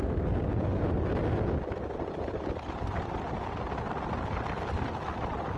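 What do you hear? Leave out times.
Wind rushing over a phone microphone held out of a moving car's window, mixed with the car's tyres rolling on the road.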